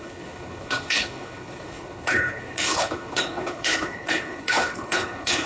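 Metal spatula clinking against a metal kadai while stirring a thick jaggery and coconut filling: a couple of soft knocks about a second in, then sharp metallic strikes about two or three a second, each ringing briefly.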